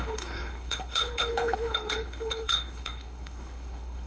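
Glass beaker clinking as a pocket pH tester's probe is dipped and stirred in it, knocking against the glass: about half a dozen light, ringing clinks over the first three seconds.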